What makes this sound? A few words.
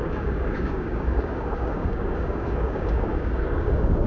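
onewheel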